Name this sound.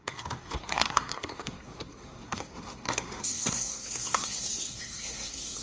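snack bag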